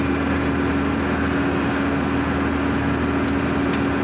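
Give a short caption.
A John Deere 410G backhoe loader's diesel engine running under load.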